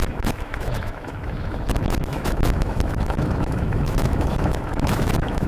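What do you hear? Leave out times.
Mountain bike riding fast over a rough track: wind buffeting the microphone with a heavy rumble, and the tyres and frame rattling and clattering with many sharp knocks.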